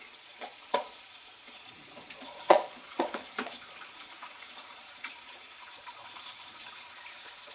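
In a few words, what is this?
sink tap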